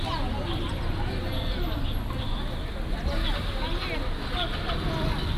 介壽澳口公園, Nangan Township - In the Park
Sitting Square Park, Traffic Sound
福建省, Mainland - Taiwan Border, 15 October 2014